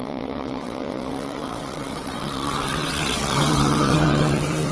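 Motor vehicle engine running close by on the road, a steady hum that grows louder and drops to a lower, steady pitch about three and a half seconds in.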